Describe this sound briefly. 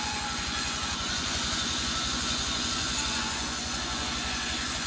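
Bandsaw running steadily while its blade rips soft albasia (sengon) wood. A high hiss swells and falls back several times as the blade enters and leaves each cut.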